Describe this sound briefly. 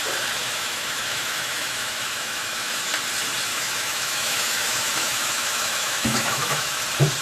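Fish frying in hot oil in a pan, a steady sizzle.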